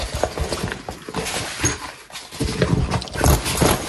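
Nylon packing bags handled and stacked on a wooden table: fabric rustling with irregular light knocks and clicks, busier about two and a half seconds in.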